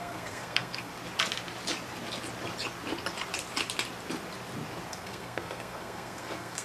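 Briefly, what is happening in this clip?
Close-up eating sounds of people eating shrimp and octopus by hand: wet chewing and smacking mixed with the crackle of shrimp shells being peeled.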